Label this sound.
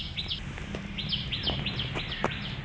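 bird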